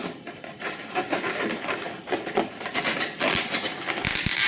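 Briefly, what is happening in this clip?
Hands squeezing and rubbing inflated latex balloons, giving irregular squeaks, rubs and small clicks as the small balloons inside are pushed into place through the latex.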